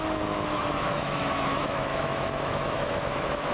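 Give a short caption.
Touring race car's engine heard from inside the car at racing speed in the wet, over a steady hiss.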